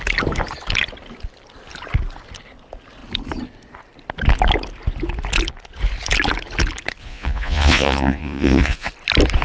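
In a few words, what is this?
water splashing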